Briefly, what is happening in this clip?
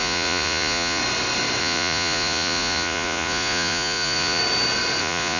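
Steady machine hum with several steady whining tones from a MAT 253 isotope-ratio mass spectrometer as its bellows drive slowly moves the variable-volume bellows.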